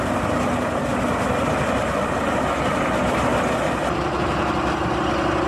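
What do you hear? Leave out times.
Large farm diesel engines running, tractors pulling forage wagons and a forage harvester at work in a maize harvest.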